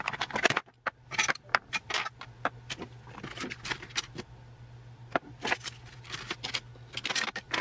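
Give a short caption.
Makeup products and plastic containers being pulled out of drawers and set down on a desk: rapid, irregular clatter, knocks and scraping.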